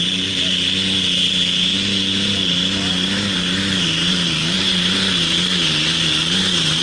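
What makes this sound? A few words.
tractor engine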